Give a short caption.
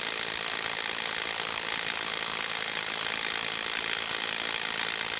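DeWalt DCF922 cordless impact wrench hammering steadily and without a break as it tries to undo a nut held at about 700 Nm. Its hammer mechanism is impacting continuously but the nut barely moves.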